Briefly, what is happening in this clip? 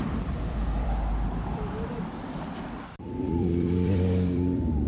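Road traffic: cars and motorbikes running and passing close by, broken by several abrupt cuts.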